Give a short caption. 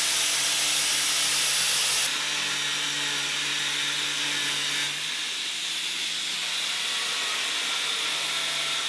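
Angle grinder in a cut-off stand cutting steel with an abrasive disc.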